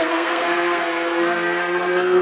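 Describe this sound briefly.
Racing motorcycles at high revs passing along the road course.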